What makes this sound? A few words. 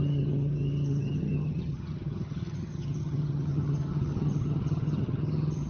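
goat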